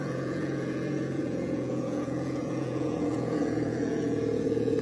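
Simulated engine sound from an ESS-Dual+ engine sound simulator on a RedCat Ascent RC crawler, a steady engine note that rises slightly in pitch and loudness about four seconds in as the truck is driven over rock.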